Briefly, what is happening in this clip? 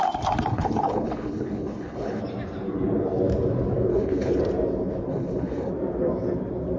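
Players' voices calling across an outdoor football pitch.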